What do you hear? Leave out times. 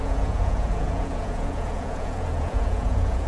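Steady low rumble with a faint hum over it, like an engine running.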